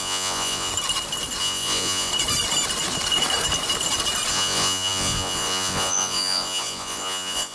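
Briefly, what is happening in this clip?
Fat bike rolling fast along a leaf-covered dirt trail behind two running dogs: a continuous clatter and crunch of tyres and bike over the ground.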